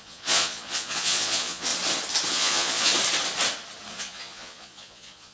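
Rustling of clothes being picked up and handled, loudest from about half a second to three and a half seconds in, then quieter.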